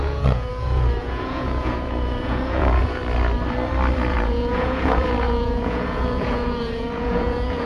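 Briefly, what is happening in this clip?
Radio-controlled model helicopter flying overhead: a steady whine from its motor and rotor that wavers up and down in pitch as it manoeuvres.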